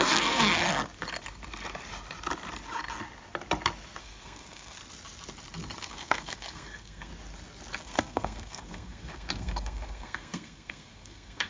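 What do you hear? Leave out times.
A zipper on a foam rainbow pouch being pulled in short strokes.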